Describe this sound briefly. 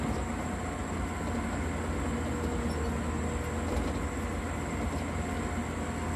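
Caterpillar 12H motor grader's six-cylinder diesel engine running steadily under load, heard from inside the cab as the grader works material with its blade. A thin, steady high whine sits over the low rumble.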